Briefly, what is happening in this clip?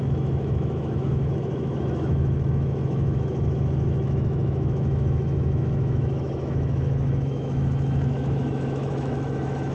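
Helicopter in flight heard inside the cabin: the steady drone of its engine and rotors, a strong low hum with several steady higher tones above it.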